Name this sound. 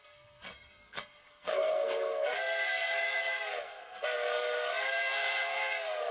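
steam whistle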